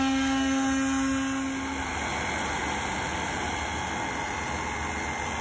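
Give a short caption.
Power tool motor whining at a steady pitch.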